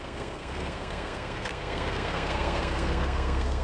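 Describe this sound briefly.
Pickup truck engine running as the truck drives off-road.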